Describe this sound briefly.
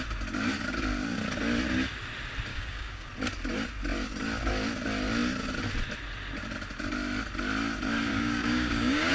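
2015 Husqvarna TE300's single-cylinder two-stroke engine being ridden hard, its pitch rising and falling over and over with the throttle. Short knocks and clatter from the bike running over rough ground, with a low rumble of wind on the helmet camera.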